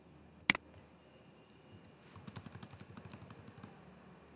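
One sharp click, then a computer keyboard being typed on in a quick run of faint keystrokes from about two seconds in.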